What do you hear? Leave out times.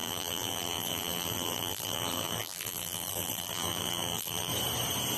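Steady high-pitched insect chorus, an unbroken drone of several high tones.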